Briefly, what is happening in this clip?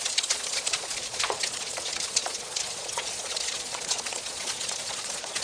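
Wood fire burning in a fireplace, crackling steadily: a soft hiss with frequent small pops and snaps and a few louder snaps scattered through.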